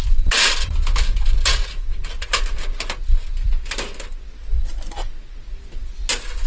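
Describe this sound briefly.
Scattered clinks and knocks of cookware and utensils being handled.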